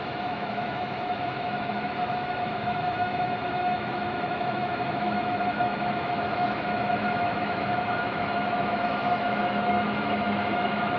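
Steady hum and hiss of a large train station hall, with a held mid-pitched tone and fainter tones above and below it, slowly growing louder.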